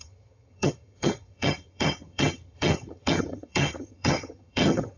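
Hand hammer striking red-hot rebar on an anvil, forging a half of a pair of blacksmith tongs. The blows start about a second in and keep an even pace of about two and a half a second, each with a short metallic ring.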